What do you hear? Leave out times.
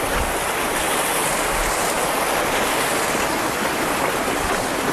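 Steady rushing of flowing water, like a stream running high after heavy rain, an even hiss with no breaks.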